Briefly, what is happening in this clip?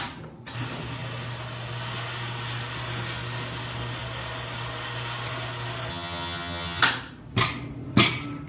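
Gas-fired crucible furnace running with a steady rushing noise and a low hum, broken by several sharp metal clanks from the chain hoist and lifting tongs.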